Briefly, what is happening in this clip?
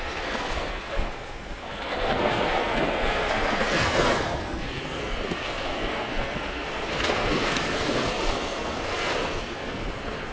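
Small Gulf of Mexico waves washing up on a sandy beach.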